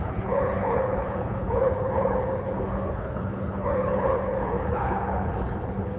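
A dog whining in repeated drawn-out cries, a few in a row with short gaps between them, over a steady low hum.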